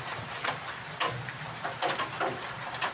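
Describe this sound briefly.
Steady rain with frequent sharp, irregular drips and drop taps close by. A faint low hum swells and fades underneath now and then.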